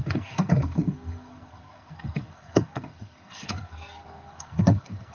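Typing on a computer keyboard: a quick run of key clicks in the first second or so, then a few single keystrokes spaced apart.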